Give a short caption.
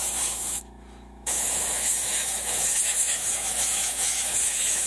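Airbrush spraying primer: a steady hiss of air and paint, stopped by a dozen or so short breaks as the trigger is let off and pressed again.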